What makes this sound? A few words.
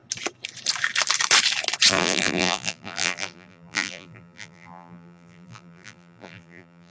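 card pack wrapper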